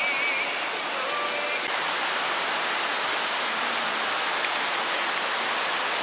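Valley stream rushing steadily.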